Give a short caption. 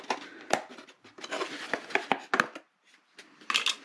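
Handling noise of an RC plane's cowl being slid over and rubbed against a plywood motor box during a trial fit: irregular clicks, knocks and short scrapes.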